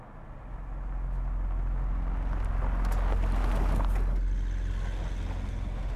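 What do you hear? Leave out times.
Engines of an armoured SUV and an old military truck driving on a dirt road.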